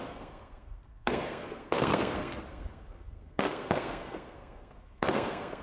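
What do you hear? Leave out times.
Fireworks bursting.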